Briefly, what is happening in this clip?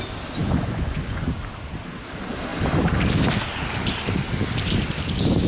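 Strong storm wind buffeting the microphone in repeated heavy gusts, over the wash of rough surf.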